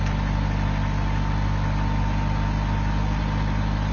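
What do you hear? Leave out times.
Engine of a SoloTrak tracked post driver running steadily.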